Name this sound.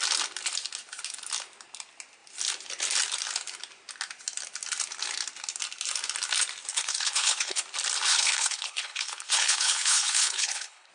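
plastic bag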